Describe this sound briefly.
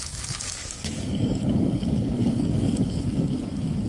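Campfire crackling.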